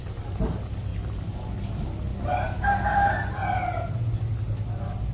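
A rooster crowing once, about two seconds in: one long call that holds its pitch and then falls away, over a steady low hum.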